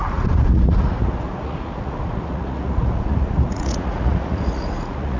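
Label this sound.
wind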